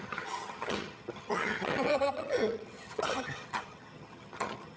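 A man coughing, mixed with voices and laughter, and a few sharp clicks near the end.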